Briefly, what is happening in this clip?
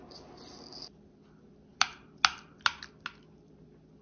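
Metal knife and fork clinking and scraping against a ceramic plate while cutting into burrata.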